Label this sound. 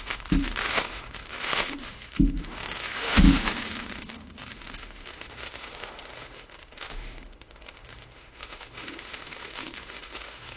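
plastic packaging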